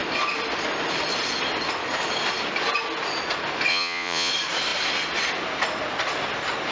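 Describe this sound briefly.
New York City Subway F train running over the track switches on an elevated line: steady wheel and car rumble with clickety-clack over the rail joints and short wheel squeals.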